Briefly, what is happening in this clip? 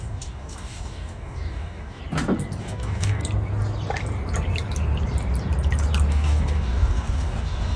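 Hands working food in a bowl of water.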